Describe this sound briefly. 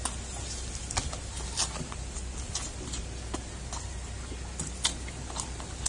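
A person eating fish and rice with their hands, mukbang style.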